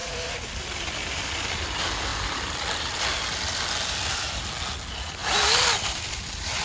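Skeeride RC snowmobile on a 3S LiPo pack: its electric motor whines, rising and falling in pitch as the throttle is worked, over the hiss of the track in the snow. The biggest throttle burst comes about five seconds in.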